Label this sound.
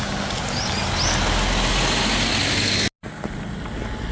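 vehicle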